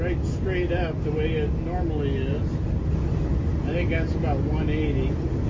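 MCI MC-5B coach cruising at highway speed, heard from inside: a steady low engine and road drone, with people's voices talking over it.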